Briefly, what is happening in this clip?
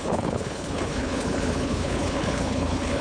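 Adventure motorcycle engine running at trail speed on gravel, its low note stepping up and down in pitch several times.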